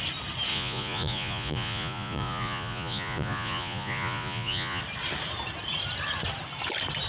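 Birds chirping faintly, many short calls overlapping, with a few sharp clicks scattered through, the loudest near the end.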